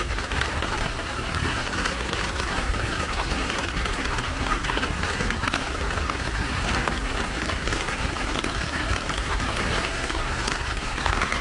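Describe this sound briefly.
Steady rain falling, a continuous patter of raindrops.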